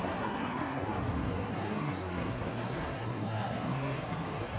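Steady city street traffic noise, with a car engine passing close by about three and a half seconds in.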